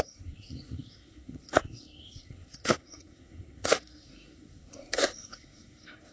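Cleaver chopping red chillies on a round wooden chopping board: five sharp chops about a second apart. Birds chirp faintly behind.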